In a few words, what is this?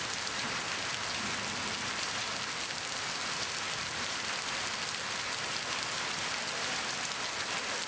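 rain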